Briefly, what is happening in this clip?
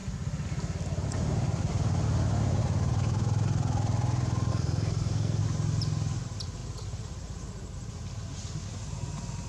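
A motor vehicle engine passing by.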